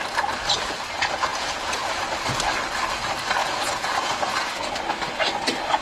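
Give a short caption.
Mud Mixer auger concrete mixer churning gravelly wet concrete while concrete is raked into a stair form: a steady gritty rattling hiss with many small clicks of stones.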